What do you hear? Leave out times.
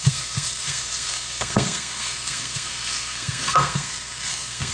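Chicken sausage, onion and bell pepper frying in a stainless steel skillet with a steady sizzle, while a spatula stirs the mix and knocks and scrapes against the pan at irregular moments, a few knocks sharper than the rest.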